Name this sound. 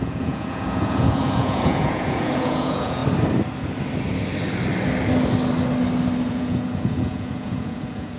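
electric train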